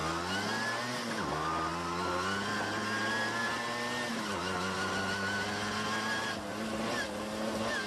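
Tomos 14M motorcycle's small two-stroke engine pulling hard under way. Its pitch climbs, drops sharply about a second in and again around four and a half seconds as it changes up a gear, then holds high and steady.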